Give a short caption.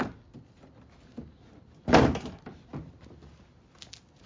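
BMW X5 E70 plastic front bumper cover being pulled off the car: scattered clicks and knocks as its clips let go.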